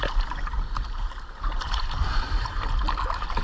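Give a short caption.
Water sloshing and gurgling close to the microphone, with a steady low rumble underneath and scattered small clicks.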